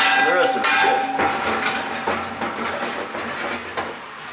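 Steel exhaust pipe clanking as it is moved and turned on a steel welding table: two sharp metallic knocks under a second apart, the second leaving a ringing tone that dies away over about two seconds.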